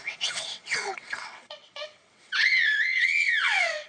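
Baby girl's excited, breathy laughter, then a loud high-pitched squeal lasting about a second, wavering and dropping in pitch as it ends.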